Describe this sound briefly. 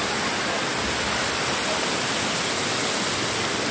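Spring-fed stream water rushing down a sloped spillway close by: a steady, even hiss of falling water.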